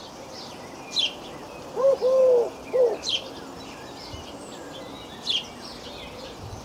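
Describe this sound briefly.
Birds chirping.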